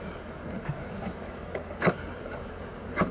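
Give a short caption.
Honey bee swarm buzzing as it is brushed off its comb onto a sheet, with scattered sharp knocks and scrapes from the work inside the wooden barrel.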